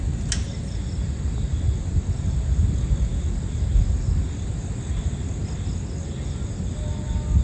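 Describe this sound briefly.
Evening chorus of crickets and other insects, a steady high-pitched trilling, over a louder, fluctuating low rumble.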